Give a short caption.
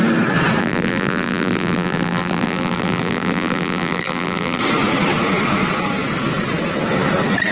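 Steady low background rumble, like a distant idling engine, with a few short sharp high clicks or chirps.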